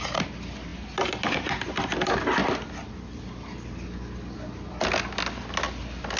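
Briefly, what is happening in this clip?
Handling noise around a Hoover WindTunnel upright vacuum that is switched off: scattered clusters of short clicks, taps and light plastic knocks as its hose and parts are touched and the phone is moved about it, over a low steady hum.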